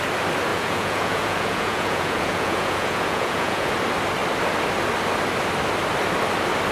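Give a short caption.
A river running fast over shallow rapids: a steady, even rush of water.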